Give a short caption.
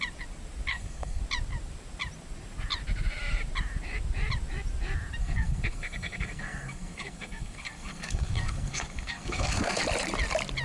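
Birds calling over and over in short repeated calls.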